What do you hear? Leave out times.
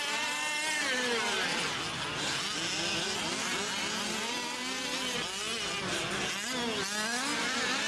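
Several 1/5-scale RC race trucks running together, their small two-stroke gas engines revving up and down over one another.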